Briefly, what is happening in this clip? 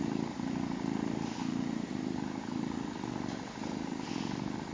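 Kitten purring steadily and close up while being stroked under the chin.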